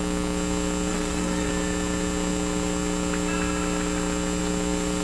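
Steady electrical mains hum over a faint hiss.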